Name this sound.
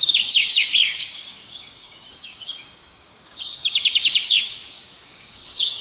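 songbird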